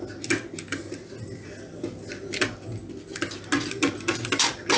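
Plastic trigger spray bottle being pumped over and over, an irregular run of clicks and short spray hisses that comes faster in the second half. The sprayer is faulty and sputters rather than spraying evenly.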